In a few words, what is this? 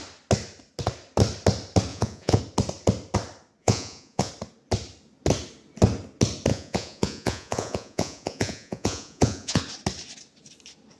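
hand drumming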